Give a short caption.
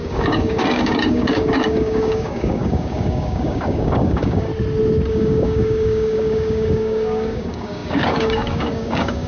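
Shinhai backhoe loader's diesel engine running under digging load, with a steady hydraulic whine that comes and goes as the arm works.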